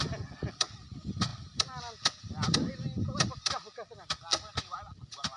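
Sheaves of rice stalks beaten by hand against wooden threshing racks by several workers, a run of sharp, irregular whacks about two to three a second. Short pitched calls come in between the whacks.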